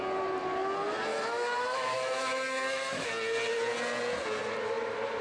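Racing superbike engine at high revs as the bike accelerates along the track, its note climbing for about three seconds, breaking briefly, then holding a steady high pitch.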